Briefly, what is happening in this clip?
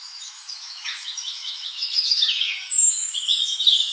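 Birdsong.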